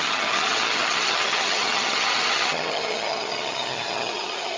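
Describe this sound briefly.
Chicago Electric benchtop table saw's motor running at full speed with a steady whine.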